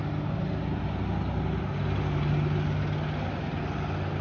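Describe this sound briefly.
School bus engines running around a figure-eight track, a steady low drone that rises and falls in pitch as the buses speed up and slow down.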